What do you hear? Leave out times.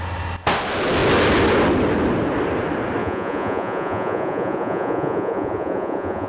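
Rocket launches from an M142 HIMARS launcher.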